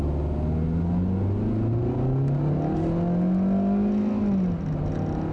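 2014 Hyundai Accent's 1.6-litre four-cylinder engine heard from inside the cabin, pulling under acceleration with its pitch rising steadily. About four and a half seconds in, the pitch drops smoothly as the transmission shifts up a gear, then holds steady.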